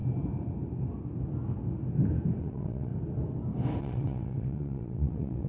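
Steady low rumble heard through the ceiling from the apartment above, with a few dull thumps, the strongest about three and a half seconds in. The downstairs tenant takes it for stomping, a rattling light fixture and plumbing.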